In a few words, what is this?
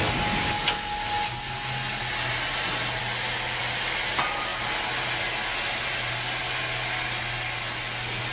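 band sawmill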